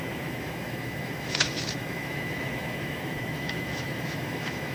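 Steady drone of an aircraft's engines heard inside the cockpit, with a faint thin whine. Paper crackles a few times over it as a sealed envelope of orders and a map are handled.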